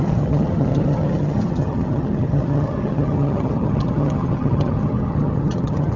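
Mazda RX-8's twin-rotor rotary engine running steadily under load at track speed, heard inside the cabin with tyre and wind noise, plus a few faint clicks.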